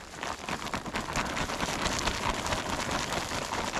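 Sour mash (fermented soaked corn) being dumped out onto the ground in a dense, continuous patter of kernels.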